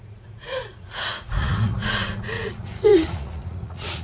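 A woman sobbing: a run of about five gasping, shaky breaths, some breaking into short falling cries. A low steady drone comes in underneath about one and a half seconds in.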